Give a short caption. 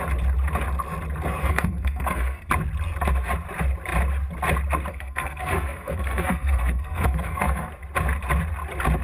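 Water rushing and splashing along the hull of an Optimist dinghy under sail, over a heavy rumble of wind on the boat-mounted camera's microphone.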